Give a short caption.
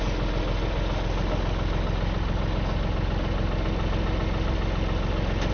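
Farm tractor's diesel engine running at a steady speed.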